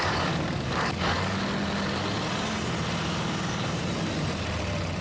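A heavy truck engine idling steadily, low and even.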